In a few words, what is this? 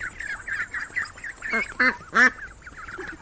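duck; cat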